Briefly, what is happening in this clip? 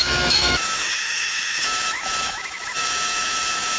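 Table saw ripping a thin strip from a wood board.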